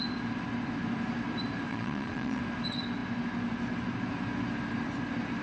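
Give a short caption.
Metal lathe running while a 30 mm carbide drill bit bores into a hard metal workpiece.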